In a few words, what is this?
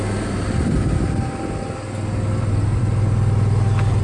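engine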